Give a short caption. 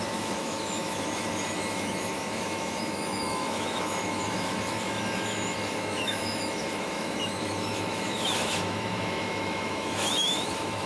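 Hot air rework station blowing steadily, its fan giving a steady hiss with a fixed whine, as diodes are desoldered from a TV panel's circuit board. Three short bursts of noise come late on.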